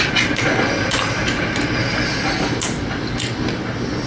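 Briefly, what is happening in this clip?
Close-up eating sounds.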